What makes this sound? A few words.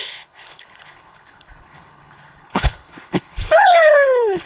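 voice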